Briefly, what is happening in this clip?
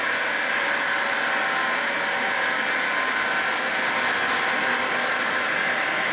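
Machinery running steadily, a constant even drone with a faint hum and no pauses or changes.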